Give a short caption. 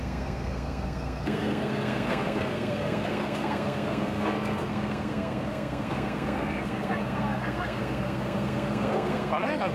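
Diesel engines of asphalt-paving machinery, a paver and a road roller, running steadily.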